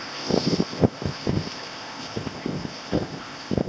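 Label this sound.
wind noise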